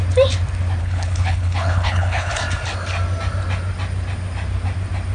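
A small dog panting with its tongue out, short rapid breaths over a steady low hum.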